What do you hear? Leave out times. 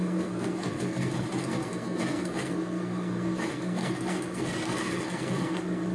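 Industrial sewing machine running and stitching.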